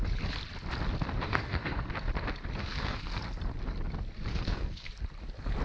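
Wind noise on the microphone, with the splash of a double-bladed kayak paddle dipping into choppy water every second or so as the kayak is paddled along.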